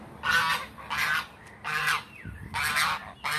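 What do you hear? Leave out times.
White domestic goose honking repeatedly, a series of about six short, loud honks while it is being fed bread.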